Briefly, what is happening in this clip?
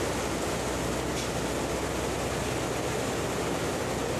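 River cruise boat under way: steady low engine drone under a loud, even rush of wake water and air.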